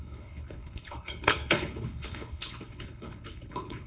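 Chopsticks and a spoon clicking and tapping against ceramic bowls and plastic side-dish trays during a meal: a string of irregular light clicks, the sharpest about one and a half seconds in.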